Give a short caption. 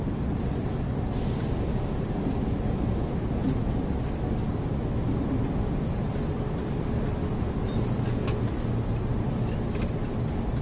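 Heavy-goods-vehicle camping-car's engine running steadily.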